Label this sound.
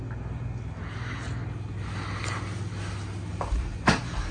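room tone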